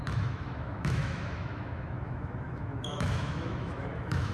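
A basketball bouncing four times on a hardwood gym floor, each bounce echoing in the hall, with a brief high sneaker squeak just before the third bounce.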